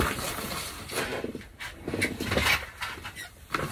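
A few faint clicks and light taps, scattered through a quiet room.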